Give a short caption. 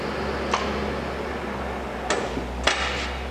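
Hwacheon HL-460 gap-bed engine lathe humming steadily while running.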